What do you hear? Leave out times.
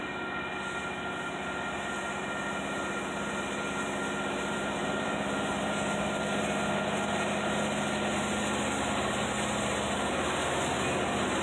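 Railroad crossing bell ringing steadily as a Union Pacific diesel freight train approaches.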